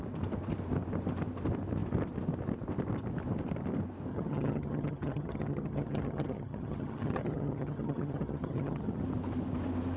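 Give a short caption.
TU4 narrow-gauge diesel locomotive running along the track, heard from the cab: a steady diesel drone with wheels knocking over the rails.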